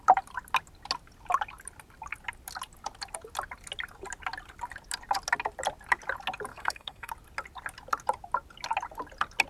Lithuania, Utena, stream in rift
small iced river, but theres some opening/rift which strangely reverberate stream sound
26 February 2011